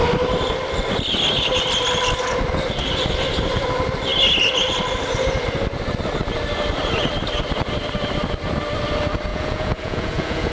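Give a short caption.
Go-kart motor heard from the driver's helmet as the kart laps a track, with a steady whine that rises and falls in pitch as it speeds up and slows for corners. Heavy rumble from wind and vibration lies under it, with an occasional knock.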